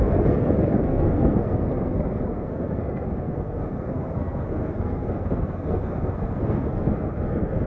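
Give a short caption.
Honda CB500X motorcycle riding, its parallel-twin engine note faintly rising and falling under heavy wind rush on the camera's microphone.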